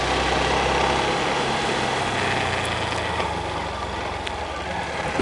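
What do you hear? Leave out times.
Motorcycle running steadily along a street: a low engine hum under an even wash of road and traffic noise.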